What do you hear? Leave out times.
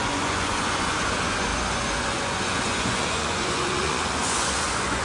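Road traffic: a single-deck bus pulling away and cars driving past, a steady rumble of engines and tyres.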